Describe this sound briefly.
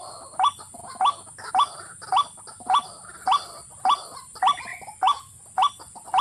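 A bird's call.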